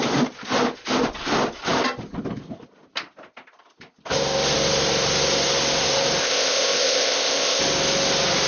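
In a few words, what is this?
rug cleaning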